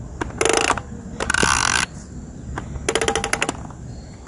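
Toy John Deere hedge trimmer worked by its pull cord, giving short separate bursts of its engine sound, one of them a fast rattling run of clicks.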